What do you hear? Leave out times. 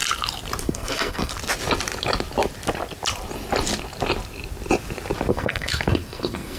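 A person chewing and biting pizza close to a clip-on microphone: irregular crunchy bites of crust and chewing, with a few louder crunches.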